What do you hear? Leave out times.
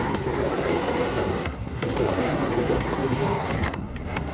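Skateboard wheels rolling on a skatepark ramp, a steady rumbling noise.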